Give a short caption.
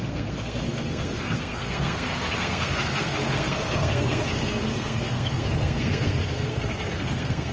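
1954 American Flyer S-gauge toy train running on the layout track: the steady hum of its electric motor and the running noise of its wheels on the rails.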